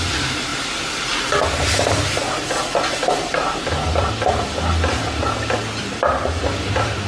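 Wooden spatula stirring coconut milk in a stainless steel stockpot, with irregular knocks and scrapes of the wood against the pot, the sharpest about five and a half seconds in. A low hum runs underneath.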